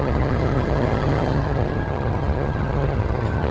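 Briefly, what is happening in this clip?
Canadian Pacific GE diesel locomotives, an AC4400CWM and an ES44AC, running as they creep past, with a heavy low engine rumble throughout.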